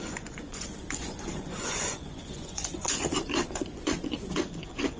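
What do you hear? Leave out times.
A hand mixing rice and chicken curry on a steel plate: many small wet squelches and clicks as the fingers work the food and tick against the metal.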